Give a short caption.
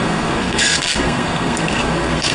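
Paper being handled, a few short faint rustles and scrapes.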